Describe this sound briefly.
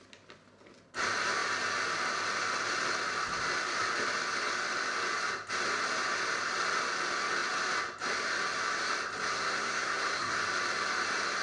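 A few light knocks and clatters of kitchenware.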